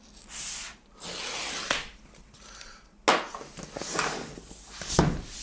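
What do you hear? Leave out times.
Cardboard product box being handled as its paper pull-tab straps are worked at and torn.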